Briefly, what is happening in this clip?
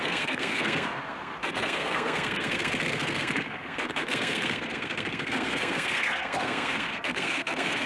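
Sustained firefight: continuous machine-gun bursts mixed with rifle shots, with no pause.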